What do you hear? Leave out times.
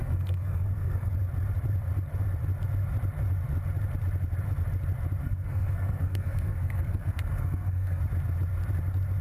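Steady loud wind rush and wet-road tyre noise from a bicycle ride, heard on a handlebar-mounted camera in heavy rain.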